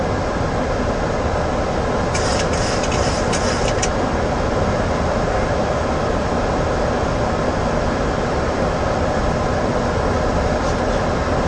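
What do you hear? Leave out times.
Steady rushing flight-deck noise of a Boeing 737-800 in flight on approach, airflow and engine noise heard from inside the cockpit.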